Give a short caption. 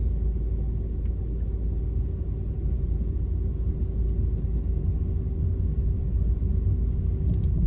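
Car driving on the road: a steady low rumble of engine and tyres.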